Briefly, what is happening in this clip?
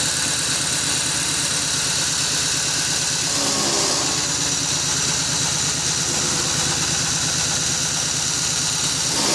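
Diesel generator engine running steadily with a rapid, even knock, driving an electric chaff cutter that chops straw with a constant hiss.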